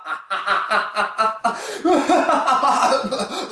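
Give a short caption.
A person's voice chuckling and laughing in quick, rhythmic bursts, loud.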